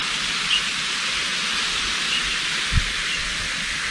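Bicarbonate of soda and vinegar reacting in a small cup: a steady fizzing hiss of bubbling foam. A few faint bird chirps and a soft thump about three seconds in.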